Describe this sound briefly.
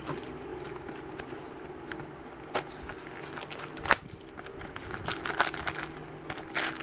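Plastic shrink-wrap on a small toy blind basket crinkling and crackling as fingers tear and peel it off, with a few sharp clicks, the first as scissors cut into it.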